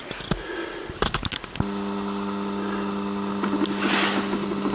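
A few sharp clicks, then a camcorder's zoom motor whirring steadily for about three seconds as the lens zooms in. The whir is one unchanging tone that starts with a click and cuts off suddenly.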